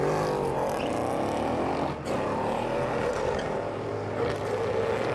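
BMW M5 F10's twin-turbo V8 accelerating hard, its engine note climbing and dropping several times as it pulls away.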